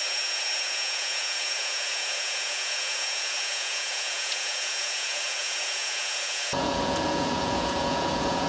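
Straight-DC TIG welding arc from a Blue Demon BlueArc 200STI inverter welder, hissing steadily with a faint high-pitched whine, at roughly 165–170 amps under foot-pedal control; the arc is smooth. A lower hum joins about six seconds in.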